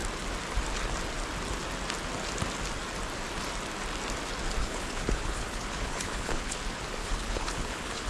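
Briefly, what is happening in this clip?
Steady rain falling, an even hiss with scattered sharp ticks of drops and a low rumble underneath.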